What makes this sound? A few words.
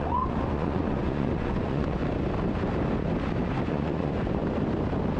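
fire engine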